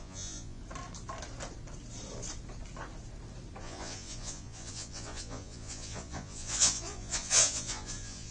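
Yu-Gi-Oh! trading cards being handled and sorted: light rustling and small clicks of card stock. Near the end comes a louder crinkling as a foil booster pack is torn open.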